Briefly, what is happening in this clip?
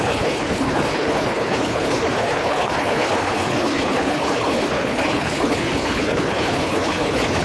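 BNSF double-stack container train's well cars rolling past close by: a steady, loud rumble of steel wheels on rail, with a continuous run of clicks and clatter.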